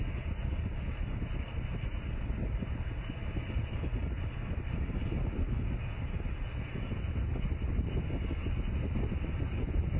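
Motorcycle cruising steadily at about 55 km/h: a constant low wind rumble on the microphone mixed with the bike's engine and road noise.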